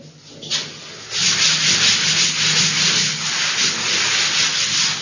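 Chalkboard being wiped clean with a duster: steady back-and-forth rubbing strokes that start about one and a half seconds in.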